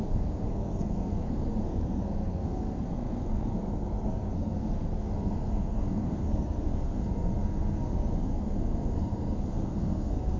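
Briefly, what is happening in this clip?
Car driving on a paved road: a steady low rumble of tyres and engine.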